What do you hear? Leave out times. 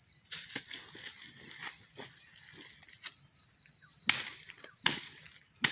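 Irregular sharp strikes of a hooked blade beating overripe oil palm fruit bunches to knock the loose fruitlets off, some strikes in quick pairs. A steady, pulsing high insect chorus runs underneath.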